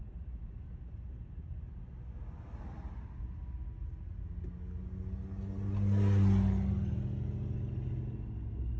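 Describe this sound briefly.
Steady road and engine rumble heard from inside a moving vehicle's cabin.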